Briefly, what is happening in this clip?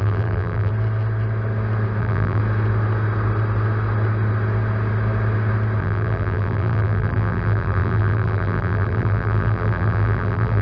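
Electric motors and propellers of a camera-carrying drone, heard from the onboard camera as a steady, even hum with a low drone and a fainter whine above it.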